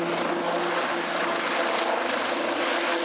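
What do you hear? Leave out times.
Eurocopter X3 compound helicopter flying past: a loud, steady drone from its twin turboshaft engines, five-bladed main rotor and two side-mounted propellers, with a held low hum under it.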